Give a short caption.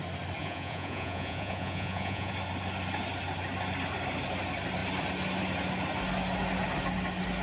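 Kubota rice combine harvester running steadily as it cuts and threshes standing rice: a constant engine hum under a broad mechanical din.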